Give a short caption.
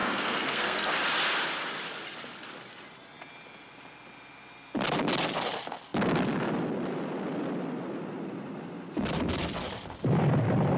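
Tank main-gun fire and explosions: five heavy blasts, each dying away in a long rumble.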